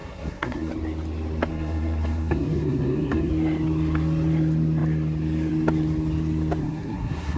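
A steady engine drone with a low hum and several tones over it, growing louder about a second in and easing off near the end. Scattered light clicks and taps are heard over it.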